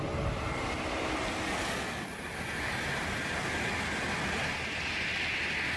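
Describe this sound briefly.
N700-series Shinkansen bullet train passing through a station at about 243 km/h without stopping: a loud, steady rushing noise from the train.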